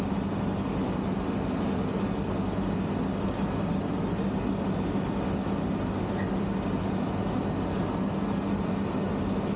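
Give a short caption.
An engine running steadily at a constant speed, a low even hum that neither revs nor changes.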